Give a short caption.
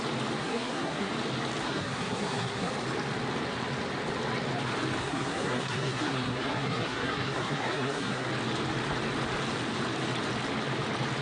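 Chicken deep-frying in a large cauldron of oil, a steady bubbling sizzle, with a faint low hum underneath.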